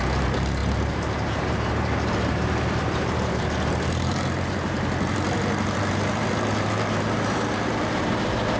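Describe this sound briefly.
Antique belt-driven circular sawmill running with its large blade spinning free, not cutting, and the engine that drives it running steadily.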